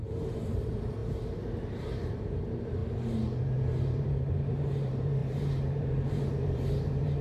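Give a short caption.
Car engine running and tyre and road noise while driving slowly in traffic.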